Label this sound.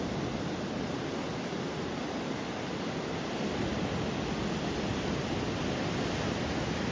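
ocean waves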